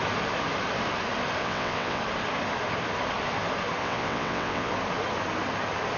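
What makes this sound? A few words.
waterfall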